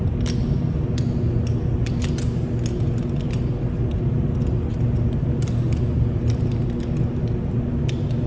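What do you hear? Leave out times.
Scattered sharp metallic clicks and clinks of carabiners and rope-rescue pulleys being handled and clipped together, over a steady low hum.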